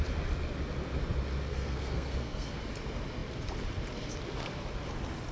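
Steady low outdoor rumble under a wash of noise; the deepest part of the rumble drops away about two and a half seconds in.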